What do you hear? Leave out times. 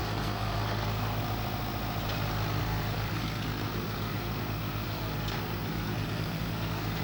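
Kubota M7950 tractor's diesel engine running steadily, with no revving, as it slowly pulls a two-axle trailer.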